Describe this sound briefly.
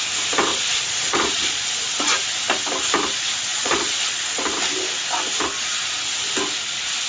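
Grated carrot sizzling in hot ghee in a stainless steel pan while a perforated metal spoon stirs it, with irregular scrapes and clicks of metal on the pan.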